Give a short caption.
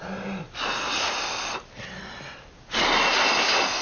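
A person blowing on a kitten's face: a series of airy breath puffs with short gaps between them.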